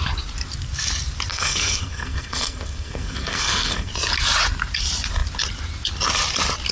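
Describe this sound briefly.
Small clicks and crunches of cooked freshwater snail shells being handled and the meat picked out with thin sticks, mixed with chewing.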